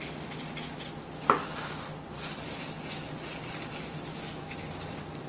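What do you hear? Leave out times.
Soft wet patting and squishing of grated beetroot being spread by hand in a ceramic baking dish, over a steady background hiss and faint hum, with a couple of faint clicks.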